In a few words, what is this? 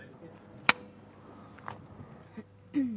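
clapperboard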